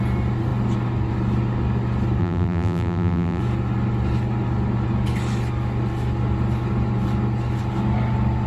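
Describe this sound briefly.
Steady low machine hum, with a few faint soft ticks scattered through it.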